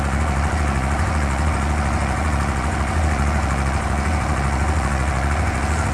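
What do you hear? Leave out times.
Wooden abra's diesel engine running steadily, a constant low drone heard from on board.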